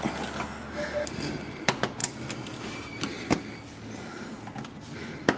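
Hand tools working on the plastic under panel's screws and clips from beneath a car: a handful of separate sharp clicks and knocks, the strongest about three and a half seconds in and near the end.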